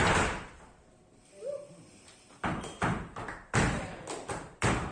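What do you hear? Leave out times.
Flamenco footwork (zapateado): a fast rattling roll of shoe strikes on the stage.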